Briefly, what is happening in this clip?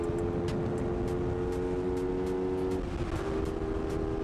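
Suzuki Raider 150 Fi's single-cylinder engine running under way over a steady rushing noise.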